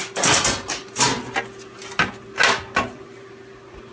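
Handling noise: a series of about six short knocks and scrapes, the loudest about two and a half seconds in.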